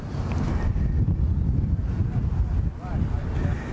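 Wind buffeting the camera microphone outdoors: a loud, uneven low rumble with no engine running.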